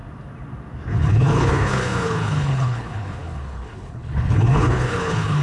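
A 2003 Acura TL Type S's 3.2-litre V6, heard from inside the cabin, revved twice by quick throttle snaps. Each rev rises quickly and falls away over about two seconds. The engine has an obvious misfire from a dead cylinder.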